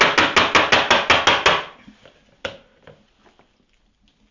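Metal loaf tin full of parfait mixture knocked rapidly and repeatedly on the worktop, about six knocks a second, to settle and compact the mixture. The knocking stops about two seconds in, followed by one single knock and a few faint clicks.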